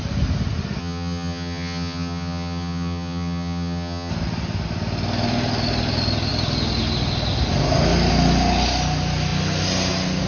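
Small gasoline engine of a go-kart running, revving up and getting louder and higher about two-thirds of the way through, then easing off.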